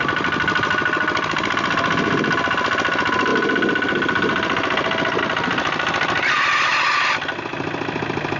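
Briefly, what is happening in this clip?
Kubota walking tractor's single-cylinder diesel engine chugging steadily as it hauls a trailer loaded with rice sacks.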